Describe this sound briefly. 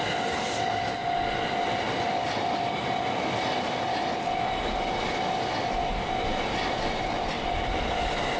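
Japanese level-crossing warning bell ringing steadily while a long orange-and-green-striped commuter train passes over the crossing.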